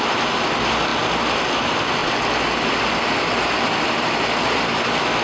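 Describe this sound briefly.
Steady, even hiss of room or recording noise, unchanged throughout.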